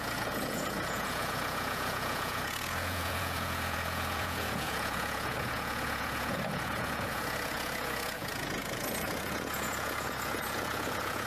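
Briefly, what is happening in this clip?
1976 Valmet 702 tractor's diesel engine running steadily as it pushes snow with its front loader bucket.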